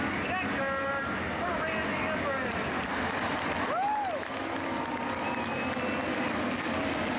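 Hobby stock race cars running on a dirt oval, a steady engine noise under the voices of people in the grandstand. A brief rising-then-falling tone about three and a half seconds in.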